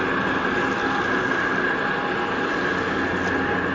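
A large cargo ship's engine and machinery running as it passes: a steady low drone with a steady high-pitched whine over it.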